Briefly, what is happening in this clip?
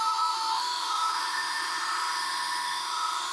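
Two Wild Turbo Fans, small high-speed cooling fans on the Traxxas Rustler VXL's motor and Velineon ESC heat sinks, running with a steady high-pitched whine of several tones.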